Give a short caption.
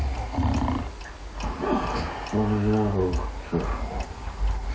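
Men snoring in deep sleep.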